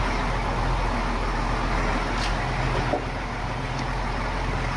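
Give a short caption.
Diesel engine of a Scania 4x4 truck running steadily as it drives through a shallow stream, with rushing water.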